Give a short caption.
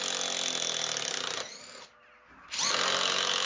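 Bosch GDR 12V-105 12-volt cordless impact driver driving long screws into timber, its impact mechanism hammering. It runs in long stretches with brief stops as the trigger is let off.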